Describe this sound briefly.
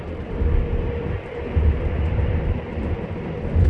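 Road noise of a vehicle travelling at expressway speed: a steady rumble of tyres and engine that swells and eases unevenly, with a faint steady hum above it.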